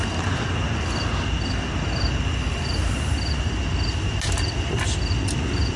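Crickets chirping steadily, about three chirps a second. About four seconds in comes a single sharp metallic clink as loose hardware is handled, with a few lighter clicks after it.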